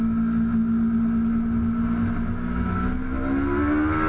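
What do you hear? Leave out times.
Sport motorcycle engine heard from on the bike.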